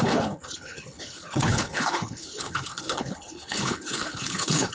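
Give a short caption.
Large fish being handled in and around an icebox on a boat deck.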